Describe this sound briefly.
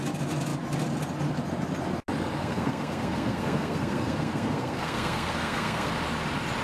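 Fendt tractor's diesel engine running steadily while it pulls a Grimme potato planter.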